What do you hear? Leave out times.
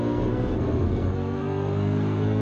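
Maserati GranTurismo race car's V8 engine heard from inside the cockpit under acceleration, its pitch climbing steadily through the gear.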